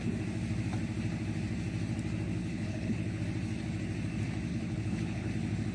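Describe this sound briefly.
An engine running steadily at one constant speed: an even, low drone that does not change.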